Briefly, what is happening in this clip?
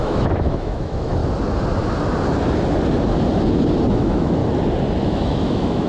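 Ocean surf washing in steadily, with wind rumbling on the microphone.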